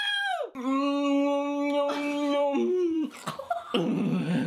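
A voice holding long sung notes: a high note that slides down about a second in, then a lower held note that steps up briefly and breaks off. Laughter and voices follow near the end.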